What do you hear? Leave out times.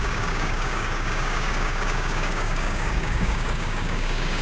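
Heavy rain pelting the car's roof and windshield, heard from inside the cabin together with the steady rumble of the car driving on the flooded road.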